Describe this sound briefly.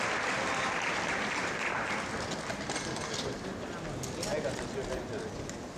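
Large arena crowd applauding and cheering.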